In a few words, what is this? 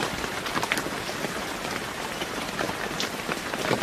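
thunderstorm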